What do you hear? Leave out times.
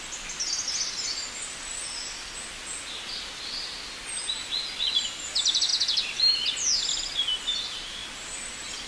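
Small birds chirping and trilling, with many short high calls overlapping over a steady hiss.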